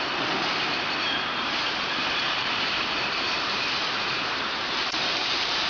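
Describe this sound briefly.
Water bottling line machinery running: a steady hissing, clattering factory noise from the filling and shrink-sleeve labelling machines and conveyors, with a few brief louder hisses and light clicks.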